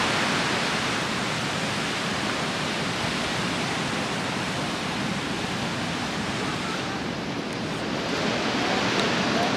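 Ocean surf breaking on a beach: a steady rush of wave noise. About two-thirds of the way in it dips briefly and loses some of its hiss, then carries on.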